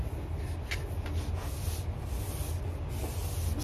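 Paintbrush brushing latex paint onto a wall, a run of soft rubbing strokes over a steady low hum.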